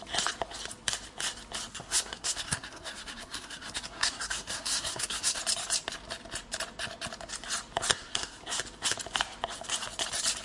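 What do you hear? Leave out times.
A spatula stirring a viscous, bubble-filled PDMS silicone mix (Sylgard 184 base with curing agent) vigorously in a plastic cup, a quick irregular run of scrapes and clicks as it scrapes the cup's sides and corners.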